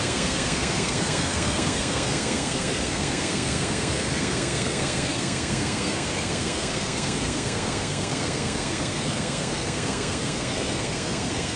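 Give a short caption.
Waterfall pouring down into a rocky gorge and stream: a steady, even rush of falling water.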